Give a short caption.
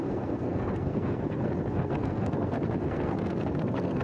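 Outboard motor of a 1989 Ranger 350V bass boat running under way.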